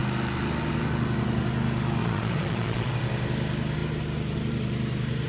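Riding lawn mower engine running steadily at an even speed.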